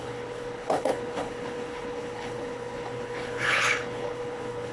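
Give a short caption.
Small handling clicks at a workbench while a wire is soldered onto a circuit board, over a steady low hum.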